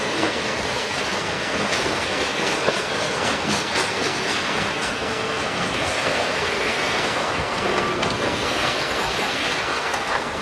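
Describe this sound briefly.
Santa Fe freight train rolling past on curved track: a steady rumble of wheels on rail with repeated clicks over the rail joints and thin, high wheel squeals that come and go.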